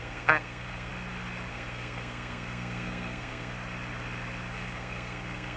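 Steady hiss and hum of the Apollo 10 air-to-ground radio and TV downlink. Short garbled voice blips cut in right at the start and again about half a second in.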